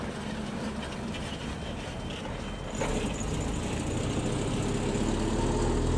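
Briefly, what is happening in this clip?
Street traffic: a minibus and cars driving past on an asphalt road, engines and tyres swelling and fading as each vehicle passes.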